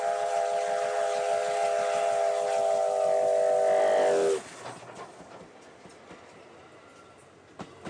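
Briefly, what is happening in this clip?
C57 steam locomotive working with steady rhythmic exhaust chuffs.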